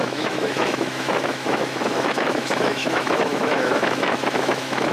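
Outboard motor of a Zodiac inflatable boat running steadily under way, a constant low hum, with wind buffeting the microphone in irregular gusts.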